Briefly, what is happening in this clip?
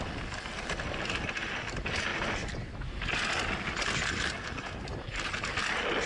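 Mountain bike tyres rolling fast over a dirt trail.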